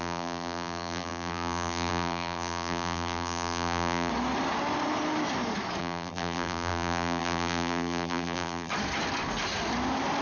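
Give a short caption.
Automated side-loader garbage truck working: its diesel engine repeatedly revs up and drops back as the hydraulic arm cycles, with one longer climb in revs as it pulls ahead. Scattered metallic clanks and air-brake hisses run through it.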